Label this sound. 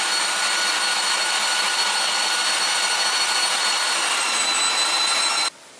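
meat grinder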